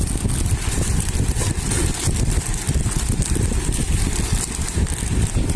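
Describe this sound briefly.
Plastic courier mailer bag crinkling and tearing as it is pulled open by hand, over a loud, steady low rumble.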